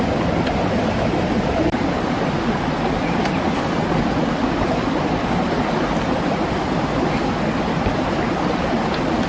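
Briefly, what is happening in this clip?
Steady rushing of flowing water from a forest stream, with a few short clicks now and then.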